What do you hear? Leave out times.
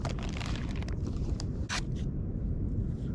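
Finnish Lapphund panting in short, quick breaths over a steady low rumble.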